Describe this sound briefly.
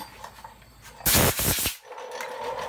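Hand sanding strokes on body filler: a sanding block rasping back and forth along the car door's edge.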